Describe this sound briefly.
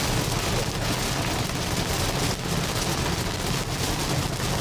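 Rain and tyre noise from a 2023 Tesla Model Y driving on a wet highway: a steady hiss of rain and spray over a low road rumble.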